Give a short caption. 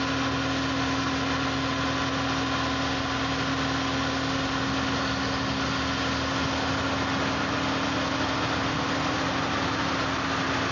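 John Deere 5830 self-propelled forage harvester chopping maize, with the tractors hauling its silage trailers alongside; the engines and machinery run steadily, giving a continuous drone with a held hum.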